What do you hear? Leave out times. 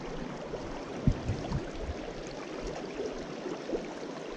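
Shallow stream water running steadily over riffles and rocks, a close, even rush and babble.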